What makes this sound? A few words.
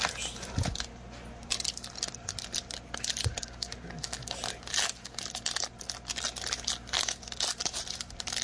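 card pack wrapper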